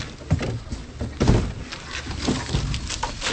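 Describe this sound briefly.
Irregular knocks, thunks and scrapes of a new bike and its packaging being handled while it is unpacked and assembled.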